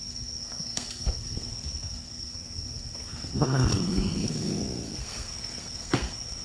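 A cat growls low and rough for under two seconds, starting about three seconds in. Crickets trill steadily and high-pitched in the background.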